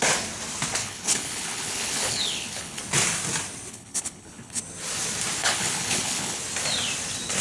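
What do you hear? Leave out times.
Sharp snaps and cracks of bamboo and dry twigs.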